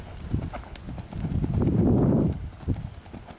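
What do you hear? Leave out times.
Hoofbeats of a horse cantering on grass and dirt, a run of soft thuds and knocks.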